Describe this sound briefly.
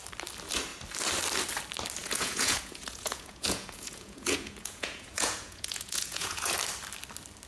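Hands kneading and stretching sticky clear slime loaded with glitter and small beads: dense runs of sticky clicks and squelches in bouts, with short quieter pauses between.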